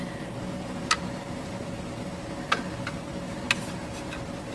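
Metal tongs clicking lightly against stainless-steel food bins and a plate as seasoned bracken is picked up: four short clicks, two of them close together, over a steady hum.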